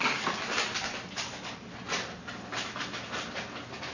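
A dog making an irregular run of sharp clicks and scuffs, about two or three a second.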